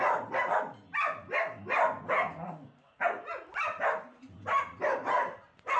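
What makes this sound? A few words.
dog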